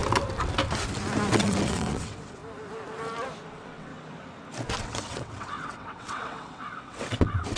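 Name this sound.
creature chirps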